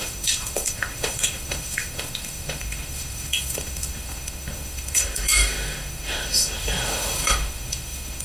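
Boiled shrimp being cracked and peeled by hand: scattered small cracks and wet clicks of shell, with one loud sharp crack a little past halfway.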